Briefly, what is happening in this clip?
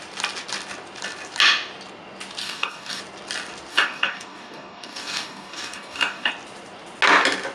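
A knife cutting through crisp, panko-crusted fried chicken katsu on a wooden cutting board: a run of short, crackly crunches as the crust breaks.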